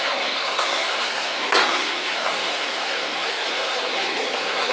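Bodies landing in aikido breakfalls on foam puzzle mats, heard as sharp slaps and thuds: one just at the start, a faint one a little later, and the loudest a little under two seconds in. A steady room hiss runs underneath.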